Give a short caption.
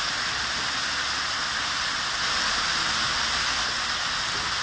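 Stir-fry sizzling in a hot wok, with raw shrimp just added to pork and carrot.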